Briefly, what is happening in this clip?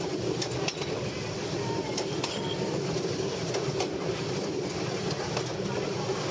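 Myanmar Railways railcar heard from on board as it runs along the track.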